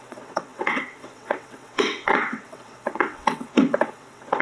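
A cloth rag is rubbed and pressed over a wet-applied vinyl graphics wrap on a thin polycarbonate RC truck body, working the water out from under it. Irregular clicks and taps from the plastic shell come with short rubbing swishes.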